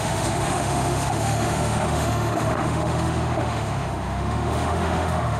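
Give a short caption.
Toyota Tacoma pickup's engine running at low revs as it crawls off-road through mud and over rocks, the revs rising and falling.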